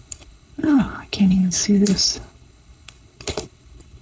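Foil trading-card pack wrapper being peeled apart in the hands, giving a few sharp crinkling clicks near the start and about three seconds in. A voice mutters briefly in between.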